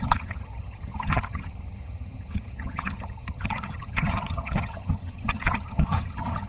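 Creek water sloshing and splashing against a waterproof camera housing held at the surface, in irregular slaps, over the steady rush of a small waterfall.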